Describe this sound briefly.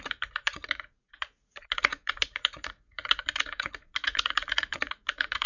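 Fast, continuous typing on an aluminium NK65 mechanical keyboard with NovelKeys Cream linear switches lubed with Krytox 205g0 and fitted with TX switch films, under GMK doubleshot keycaps.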